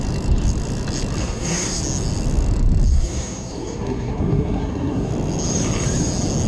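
Daiwa Caldia 3000 spinning reel's drag slipping as a hard-running flathead pulls line off, with wind buffeting the microphone. The wind is strongest at the start and again around two and a half seconds in.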